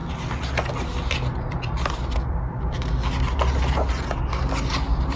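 Pages of a small paperback coloring book being turned by hand: faint paper rustling with a few light flicks.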